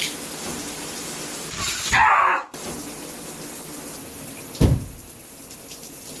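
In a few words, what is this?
shower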